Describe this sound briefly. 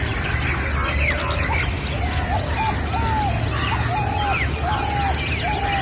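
Wild birds calling and chirping.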